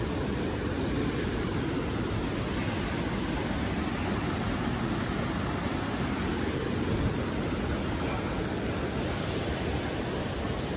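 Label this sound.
waterfall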